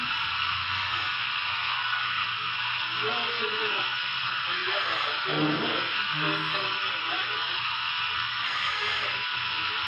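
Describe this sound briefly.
Steady hiss with faint, muffled voices and sounds underneath, like several recordings playing over one another at once. A few brief louder blips stand out.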